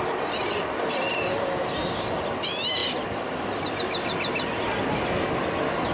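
Birds calling in a series of short chirps, among them a run of quick falling notes about two and a half seconds in and a fast string of about six notes around three and a half seconds in, over a steady background hiss and rumble.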